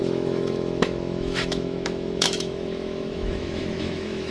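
A few small metallic clicks as the brake caliper's pad pin and its retaining clip are handled and fitted, over a steady mechanical hum.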